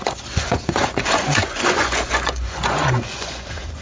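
Aerosol spray cans of pruning sealer being handled in a cardboard box: a few sharp knocks and clicks of the cans against each other and the box, the loudest about one and a half seconds in, with some scraping between them.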